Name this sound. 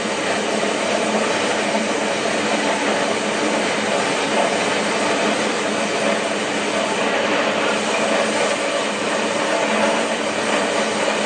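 gas burner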